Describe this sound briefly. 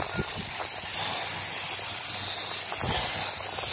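Aerosol spray-paint can hissing steadily as a light dusting of paint is sprayed.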